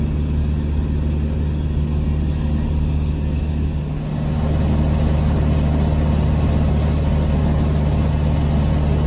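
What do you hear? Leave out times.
Cessna 152's four-cylinder Lycoming engine and propeller droning steadily in cruise flight, heard inside the cabin.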